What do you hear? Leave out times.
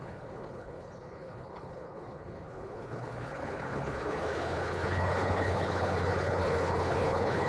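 New Holland T7 210 tractor's six-cylinder diesel engine running under load, pulling a rotary harrow across the field.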